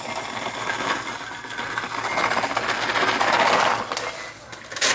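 Plastic bag of shredded cheddar cheese rustling and crinkling as it is shaken out over a metal pan, loudest about two and a half to three and a half seconds in. A single sharp click near the end.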